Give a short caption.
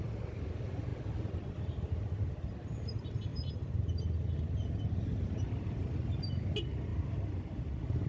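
Ride noise from a motorcycle on the road: a steady low rumble of engine and wind on the microphone, with a few faint, short high toots.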